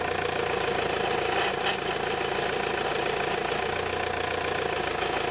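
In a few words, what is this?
car engine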